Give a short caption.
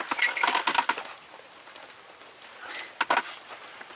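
Bursts of rustling and scuffing with light knocks and clicks as an ice angler handles his rod, line and catch.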